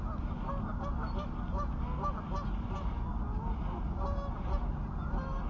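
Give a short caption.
A flock of geese honking without a break, many calls overlapping one another, over a steady low rumble.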